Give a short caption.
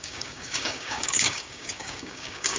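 Dry twigs and kindling being snapped, rustled and piled onto a small starting wood fire: irregular sharp snaps and crackles, with several louder cracks scattered through.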